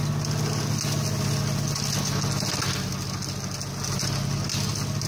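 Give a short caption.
New Holland TCE 50 tractor's diesel engine running steadily at working revs while driving an Agricom flail mulcher through weeds, with scattered sharp ticks over the hum.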